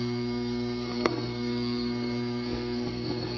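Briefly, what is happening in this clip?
Sound samples of hard drives with a physically damaged disk assembly.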